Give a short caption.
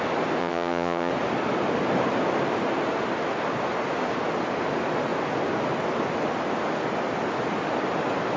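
Surf breaking and washing up a flat sandy beach: a steady rushing of waves that swells and eases gently.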